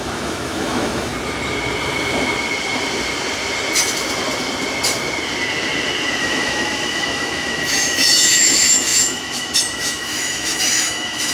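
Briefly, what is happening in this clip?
An M8 electric multiple-unit train rumbles past on the rails. After a short lull, a locomotive-hauled train of coaches rolls by, its wheels giving a steady high-pitched squeal.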